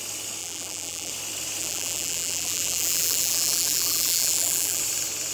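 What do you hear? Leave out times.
2x42 belt grinder running a 120-grit ceramic belt, with a knife edge ground against it to cut in a burr.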